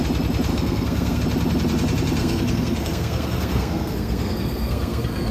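Gorenje SensoCare front-loading washing machine running, its drum turning with a steady low rumble and a fast rattle. A thin high whine runs over it and slowly drops in pitch from about halfway through.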